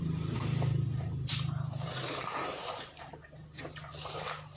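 Several people biting into and eating juicy watermelon: irregular wet crunching, slurping and sucking of the flesh, over a low steady hum that fades near the end.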